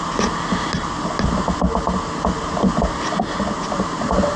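Small Phillips screwdriver working a short machine screw into a tapped hole in a steel clamp jaw: many irregular small metal clicks and ticks as the tip seats and turns in the screw head, over a steady hum.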